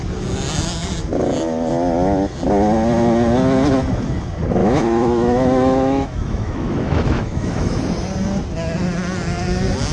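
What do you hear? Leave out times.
Motocross bike engine heard from on the bike, revving up hard and dropping again and again as the rider accelerates, shifts and slows through the track's turns.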